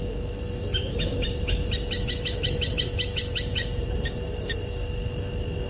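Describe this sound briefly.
Night-time chorus of calling frogs and insects.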